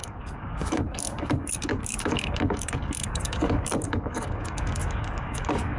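Irregular sharp clicks and metal taps from a hand tool working the bolt of the catch can bracket in the engine bay, while the old bracket is taken off. A steady low rumble runs underneath.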